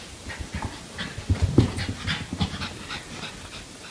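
Small puppy panting in short, quick breaths while play-wrestling, loudest around the middle.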